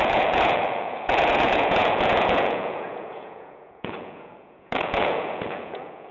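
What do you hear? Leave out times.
Mascletà firecrackers going off.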